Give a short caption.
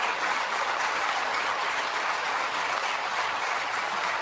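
Audience applauding steadily and without a break.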